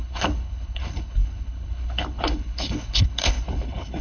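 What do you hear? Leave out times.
Screwdriver loosening a mounting screw on a metal thermostat base plate: irregular small clicks and scrapes from the tip in the screw head and the screw turning.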